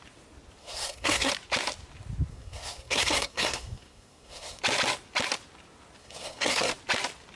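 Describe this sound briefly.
Rifle shots fired in quick strings.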